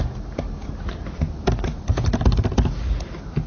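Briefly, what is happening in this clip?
Typing on a computer keyboard: keys clicking in quick runs with short pauses between them, as a command is typed in.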